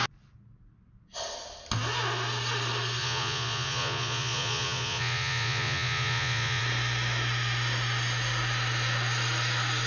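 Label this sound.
router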